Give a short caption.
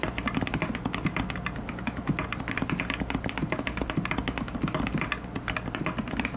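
Fast, continuous typing on a 60% mechanical keyboard with lubed and filmed TTC Bluish White switches, PBT keycaps, an aluminium plate and case foam: a dense stream of key clacks.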